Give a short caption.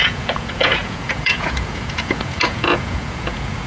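Socket ratchet wrench working the top cap bolt of a Yamaha R3's front fork to loosen it: scattered light metallic clicks and taps.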